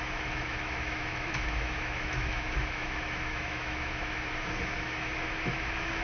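Steady low electrical hum with a faint steady tone, and a few faint keyboard clicks in the first half.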